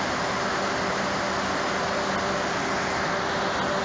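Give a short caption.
Large diesel generator engines of a 3 MW power plant running: a loud, unbroken drone with several constant hum tones.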